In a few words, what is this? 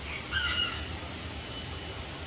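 ambience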